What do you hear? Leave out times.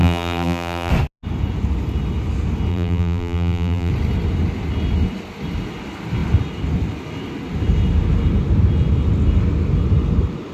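Steady drone of heavy construction machinery with wind gusts rumbling on the microphone.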